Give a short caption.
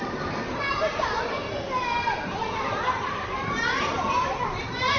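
Many children's voices chattering and calling out over one another, with short high-pitched squeals now and then.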